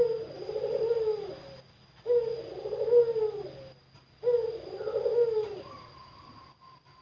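Male puter dove (Barbary or ringneck dove) cooing: three long, arching coos in a row, each about two seconds long and about two seconds apart.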